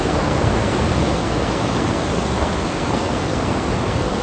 Taken in front of the church on Ilovik, a small Croatian island. It was a windy night, so you can hear wind noise, despite a dead cat.